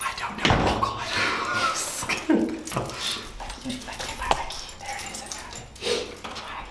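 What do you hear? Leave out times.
A dog whining and yipping in short gliding cries, several times, mixed with clicks of a key in a door lock and the door being opened.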